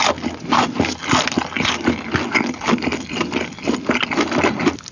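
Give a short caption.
Close-miked crunching and chewing of crispy fried chicken tossed in a sweet-salty galbi sauce, with repeated crisp bites through the coating.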